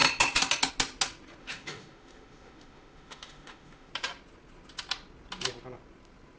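A quick run of about a dozen sharp clicks and taps, then a few single ones spread out, from hand tools working on the steel rim of a transformer tank.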